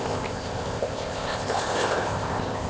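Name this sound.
waves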